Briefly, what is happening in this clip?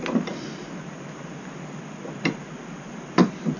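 A few light clicks and taps.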